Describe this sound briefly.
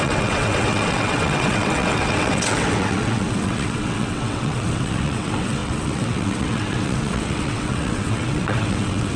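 Clausing Colchester 15-inch gap-bed lathe running under power, its spindle and geared headstock giving a steady hum. Scattered sharp clicks and clunks come as the carriage handwheel and feed levers are worked.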